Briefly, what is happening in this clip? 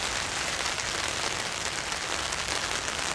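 Steady rain hissing on standing pond water and a plastic pond liner.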